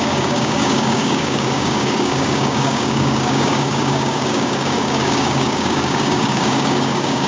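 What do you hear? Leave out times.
Multi-engine modified pulling tractor at full power.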